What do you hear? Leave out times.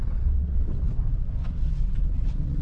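Car running and tyres rolling over a gravel road, heard from inside the cabin: a steady low rumble, with a few faint ticks.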